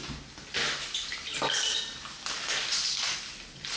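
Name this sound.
washing vegetables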